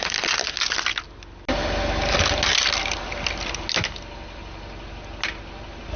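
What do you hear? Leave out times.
Hard plastic toy trucks cracking and snapping as a slowly rolling car tyre crushes them.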